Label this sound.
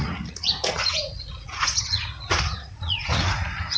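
bird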